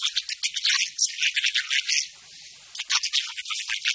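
A man speaking, heard only as thin, hissy high-pitched fragments of his syllables with the lower part of the voice missing, so that it sounds like a rattle more than words. There is a short pause a little after two seconds in.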